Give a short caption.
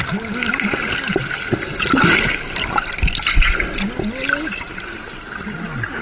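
Water gurgling and splashing.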